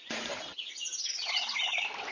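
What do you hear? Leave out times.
Wet cement slurry sliding out of a small plastic toy mixer drum and down its plastic chute, a wet scraping, sloshing noise.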